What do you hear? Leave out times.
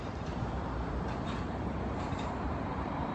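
Steady low rumble of road traffic passing over the bridge.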